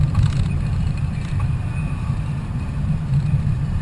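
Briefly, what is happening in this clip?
Low, steady rumble of a car driving, heard from inside the cabin: engine and road noise.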